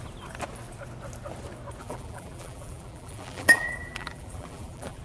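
A bat hitting a baseball once, about two-thirds of the way in: a sharp crack followed by a short, high ring.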